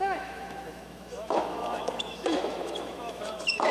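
Soft tennis rally: three sharp pops of the soft rubber ball being struck by rackets, about a second apart, after a short shout near the start.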